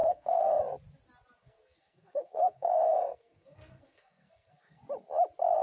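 Spotted dove (tekukur) cooing: three phrases about two and a half seconds apart, each two short notes followed by a longer coo.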